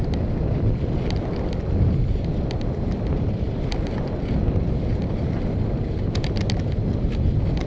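Wind buffeting the microphone of a skier moving along a snowy track: a steady low rumble, with brief scratchy ticks of skis on the snow now and then and a quick cluster of them about six seconds in.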